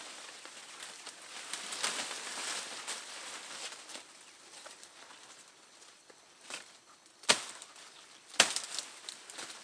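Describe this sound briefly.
Foliage rustling and stems and twigs snapping as a person picks from a dense thicket of shrubs and vines by hand: a dozen or so sharp snaps spread through.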